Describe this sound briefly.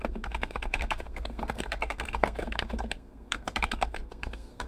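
Steady fast typing on a modded Happy Hacking Keyboard with Topre electrocapacitive switches: 55 g rubber domes, Novatouch sliders, Hypersphere silencing rings and PBT keycaps, a dense run of keystrokes.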